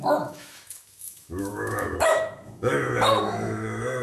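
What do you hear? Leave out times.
Small dog barking repeatedly in short, sharp barks, among low growls, at a plush toy dog it treats as an intruder in its house.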